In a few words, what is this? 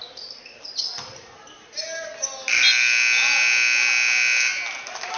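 buzzer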